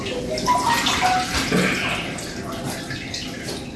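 Water being squeezed out of a string mop in a trolley's press wringer, trickling and dripping into the bucket below; faint.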